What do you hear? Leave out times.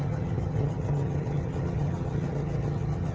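Robinson R44 helicopter's engine and rotor running steadily, heard from inside the cabin: an even, loud low hum with a fast, even flutter.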